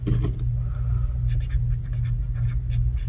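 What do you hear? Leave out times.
Felt-tip marker pen writing on paper stickers and sticky notes, in short scratchy strokes that come in patches with brief pauses, over a steady low hum.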